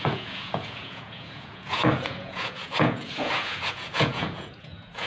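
Large kitchen knife chopping red chillies on a thick round wooden chopping board. The blade strikes the wood one stroke at a time at uneven intervals, the two loudest about two and three seconds in, with scraping on the board between strokes.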